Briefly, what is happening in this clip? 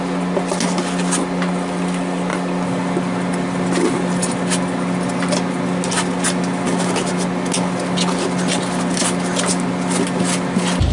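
Light clicks and taps of a glued wooden board being laid onto an MDF fence and pressed into place in a clamping jig.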